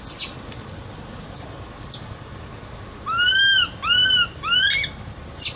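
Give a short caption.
Infant macaque calling.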